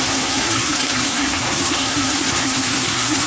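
A coffee maker heating water, giving out a steady low hum with a noisy rush above it.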